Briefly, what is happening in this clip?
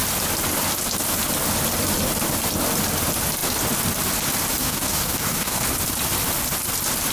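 Steady rain falling with an even hiss.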